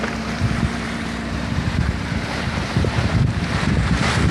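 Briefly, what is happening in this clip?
Wind buffeting the microphone over water rushing along a sailboat's hull.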